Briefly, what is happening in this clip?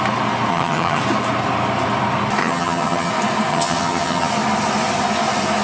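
Steady machine hum in a commercial kitchen.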